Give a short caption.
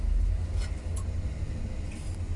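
Steady low rumble of a vehicle driving along a road, heard from inside the cabin, with a few faint clicks and knocks.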